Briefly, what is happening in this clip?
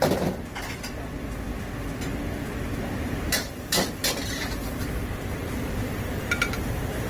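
Metal wok spatula clanking and scraping against a steel wok in irregular strikes as a stir-fry is tossed, over the steady rush of a gas wok burner.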